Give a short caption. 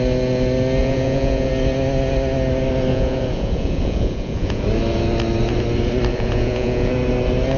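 Racing Solex moped's small two-stroke engine held at high revs, with wind noise on the microphone.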